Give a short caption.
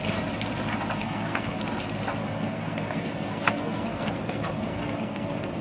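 Diesel engine of a JCB backhoe loader running steadily under load while the backhoe bucket digs and scrapes through rocky soil.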